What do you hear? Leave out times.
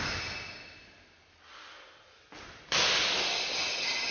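Side kicks landing on a heavy punching bag.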